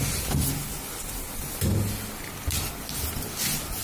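Round plastic cream jar handled on a tabletop while its screw lid is twisted open: a sharp knock at the start, another about two seconds in, and a few softer knocks and clicks in between.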